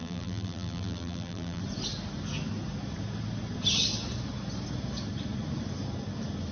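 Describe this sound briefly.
Baby long-tailed macaque giving short, high-pitched squeals that fall in pitch, about ten of them with pauses between.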